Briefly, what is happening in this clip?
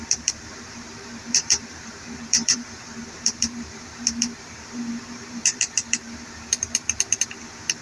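Clicking of the push buttons on a selfie ring light's inline cable controller, as the light is stepped through its colour modes and brightness levels.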